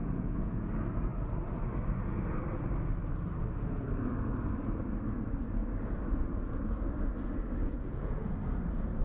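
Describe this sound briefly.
Boeing 737-800's CFM56 turbofans at takeoff power on the takeoff roll: a steady, loud jet rumble heavy in the low end, swelling and easing slowly as the airliner accelerates away down the runway.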